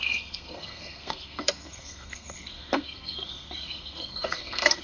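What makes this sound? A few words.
lawn mower parts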